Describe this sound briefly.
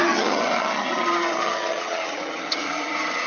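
Engines of several large radio-controlled model biplanes flying by in formation, each pass falling in pitch as the planes go past.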